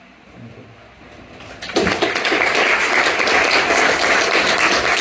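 Audience applauding, breaking out suddenly about two seconds in and carrying on as dense clapping.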